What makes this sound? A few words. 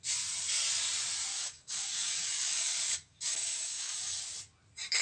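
spray can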